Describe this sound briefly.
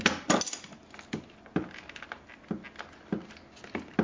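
Hands and a screwdriver working on the opened plastic housing and loudspeakers of a portable radio: irregular small clicks and knocks of plastic and metal.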